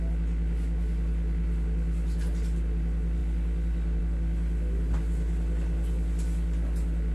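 Steady low hum of a room air conditioner, unchanging throughout, with one faint tick partway through.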